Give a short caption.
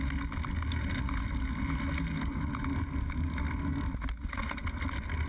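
Steady rumble and rattle of a mountain bike rolling over a dirt singletrack, picked up by a camera mounted on the bike.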